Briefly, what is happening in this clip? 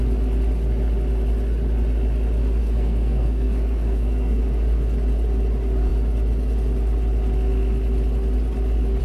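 Tractor diesel engine running steadily.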